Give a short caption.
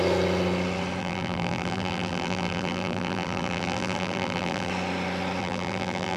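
Challenger MT765B tracked tractor's diesel engine running steadily under load while pulling an eight-furrow plough.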